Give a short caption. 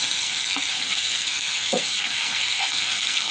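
Cooked curry chicken pieces sizzling steadily in hot oil in a kadai on a low flame.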